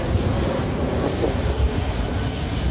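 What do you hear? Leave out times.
Airbus A321 airliner on landing approach with its gear down, flying low overhead.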